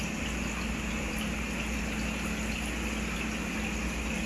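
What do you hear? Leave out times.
Reef aquarium's pumps and circulating water: a steady hum with a continuous wash of bubbling, moving water.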